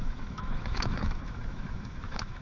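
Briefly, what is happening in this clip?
Mountain bike running fast down a dirt forest trail: a steady rumble of tyres and wind on the microphone, with the bike rattling and several sharp knocks as the wheels hit bumps.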